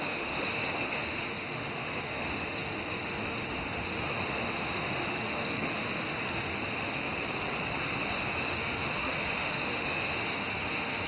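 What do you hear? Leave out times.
Hurricane storm-surge surf washing over a flooded road and breaking along the shore: a loud, steady rush of churning water, with wind buffeting the microphone.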